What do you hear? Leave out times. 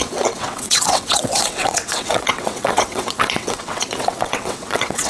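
Close-miked crunching and chewing of crisp fried churros: repeated bites and dense, irregular crunches all through.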